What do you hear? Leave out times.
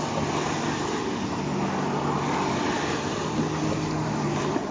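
Personal watercraft engine running steadily, pumping water up a hose to a Jetovator water-jet bike, with a broad hiss from the jets. The engine note shifts a little now and then.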